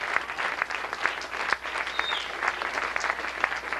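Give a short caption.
Concert audience applauding steadily after a solo jazz piano improvisation.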